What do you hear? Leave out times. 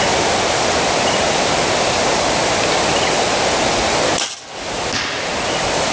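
A compound bow shot.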